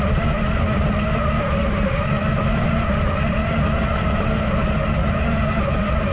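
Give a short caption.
RC car driving over gravel, heard from a camera mounted on it: a steady motor whine whose pitch drifts slightly up and down with speed, over a constant rough rumble from the tyres and chassis on the stones.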